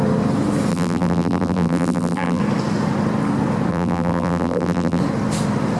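Steady low drone of ship diesel engines under way.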